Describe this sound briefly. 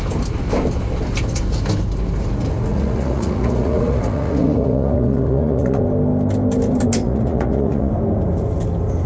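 A Pro Mod 1967 Mustang's race engine running at low speed, heard loud from inside the open cockpit.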